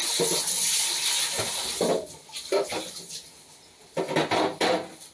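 Food containers and packets being handled in and out of a refrigerator: a steady hiss for about the first two seconds, then a run of separate short knocks and clatters.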